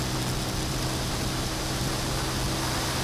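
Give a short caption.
Model airplane's nose-mounted propeller engine running at a steady pitch, heard from a camera on the wing with heavy wind rush over the airframe.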